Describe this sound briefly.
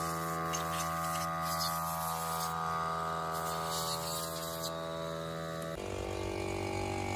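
A machine running steadily, a loud drone of many even tones.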